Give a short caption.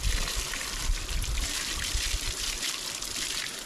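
Water running steadily.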